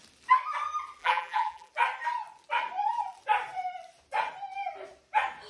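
Labradoodle puppy barking repeatedly during play, about seven short barks a little under a second apart.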